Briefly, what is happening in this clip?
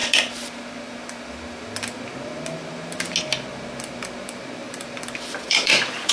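Typing on a computer keyboard in two runs of quick key clicks.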